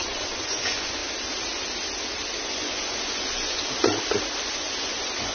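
Steady high-pitched insect buzz from crickets or cicadas in the surrounding vegetation, with a couple of faint soft sounds about one and four seconds in.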